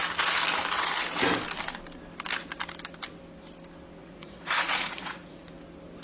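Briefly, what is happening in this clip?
Plastic film wrapped around nonstick frying pans crinkling in bursts as the pans are lifted and handled.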